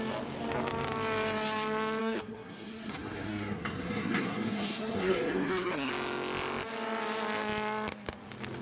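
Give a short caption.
Super GT race cars accelerating past one after another, their engine notes climbing in pitch and breaking off sharply a few times as each car comes through.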